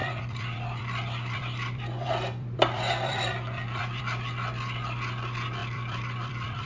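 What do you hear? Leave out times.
Metal spoon stirring and scraping thick gravy around the bottom of a metal saucepan, a continuous rasping stir.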